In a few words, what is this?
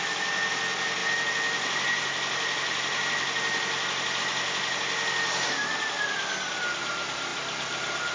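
car engine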